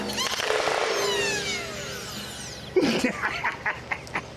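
Two selectfire Nerf flywheel pistols (PewTech PewPews) dumping 10-round magazines on full auto: a fast, dense clatter of darts firing, with the motors whining down in falling pitch as the bursts end, about one and a half seconds in.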